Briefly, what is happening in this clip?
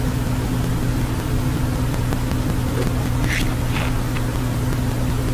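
A steady low hum.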